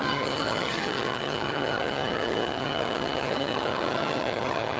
Le Passage, Tunis, Tunesien - tunis, central parc, shopping mall
Inside a newly build shopping mall, western style. A walk thru the ground and first floor with taking the moving staircases. The sound of Shopping Muzak, upstairs people eating fast food, and the steps and conversation of several people inside the building.
international city scapes - social ambiences and topographic field recordings
Tunis, Tunisia, 2 May 2012, 18:00